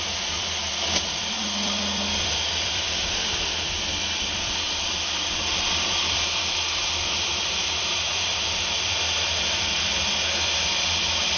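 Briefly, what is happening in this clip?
Electric drill spinning a square wooden stick through a homemade rounding jig, whose carbide tips cut from an old circular-saw blade shave it into an 8 mm dowel. It makes a steady hissing shaving sound over the hum of the drill motor.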